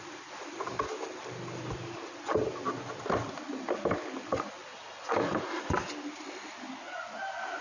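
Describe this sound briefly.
Hardboard base plate of an old electric fan being handled against the fan's plastic base.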